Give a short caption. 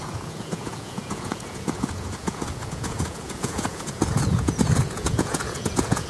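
Hoofbeats of a New Forest pony cantering on a sand arena.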